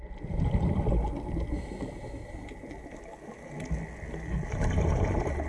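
Underwater sound picked up through a camera's waterproof housing: low rumbling surges of water movement that swell and ease, with a thin steady tone and scattered faint crackling clicks above them.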